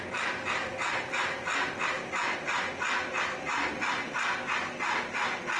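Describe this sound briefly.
HO-scale model steam locomotive's sound.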